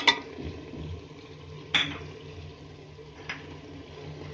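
Kitchenware knocking against a metal cooking pot as salt is tipped into the masala and stirred in: a quick double knock at the start, another about two seconds in, and a faint one near the end, over a faint low hum.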